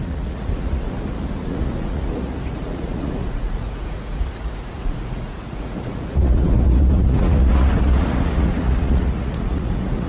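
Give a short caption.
Steady rain, with a heavy low rumble throughout.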